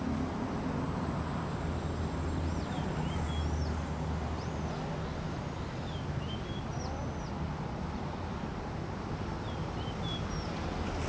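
Steady outdoor background noise with a low rumble, like distant traffic or wind on the microphone, with faint high chirps from small birds scattered throughout.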